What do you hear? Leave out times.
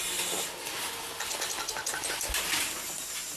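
Quick light clicks and taps of plywood parts and a metal screw handle as a homemade corner clamp is handled and its jaw screw is turned.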